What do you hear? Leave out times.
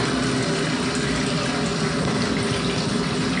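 Waterfall bathroom sink faucet running steadily, its open sheet of water splashing into the sink basin.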